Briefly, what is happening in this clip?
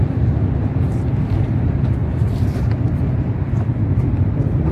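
Steady outdoor background noise: a constant low hum under an even haze of noise, with faint distant voices.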